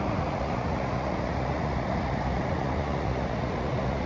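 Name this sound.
waterfall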